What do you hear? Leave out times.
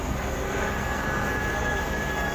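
Heavy diesel mining machinery, a Komatsu PC4000 hydraulic mining shovel working an XCMG haul truck, running steadily.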